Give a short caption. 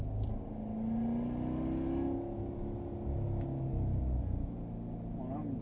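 C7 Corvette Stingray's 6.2-litre V8, heard from inside the cabin, revving up under acceleration and dropping back several times as the car is driven through a run of curves.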